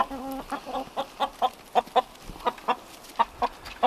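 A flock of backyard hens clucking in short, irregular notes while they crowd in to peck worms from a hand, with a louder flurry right at the end as one hen flaps up into the air.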